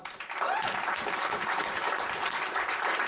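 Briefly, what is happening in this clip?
Audience applauding.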